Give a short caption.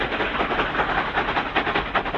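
Victorian Railways Y class 0-6-0 steam locomotive Y112, double-headed with K class 2-8-0 K153, working hard up a 1 in 50 grade with loud, rapid, overlapping exhaust beats and hissing steam as it passes close by.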